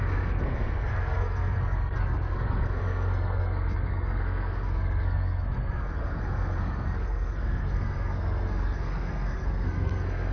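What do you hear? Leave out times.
Kenworth semi truck's diesel engine idling, a steady low rumble.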